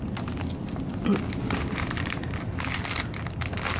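Plastic snack wrappers crinkling as packaged biscuits are handled, a run of irregular sharp crackles.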